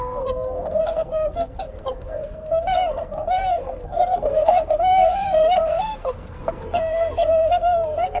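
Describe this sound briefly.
Birds calling.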